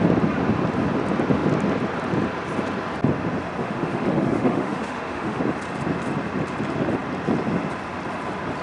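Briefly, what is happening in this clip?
Wind buffeting the microphone in uneven gusts over a steady open-air rumble.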